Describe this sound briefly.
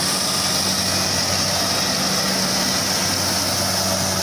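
Kubota DC-70 rice combine harvester running under load as it cuts and threshes rice.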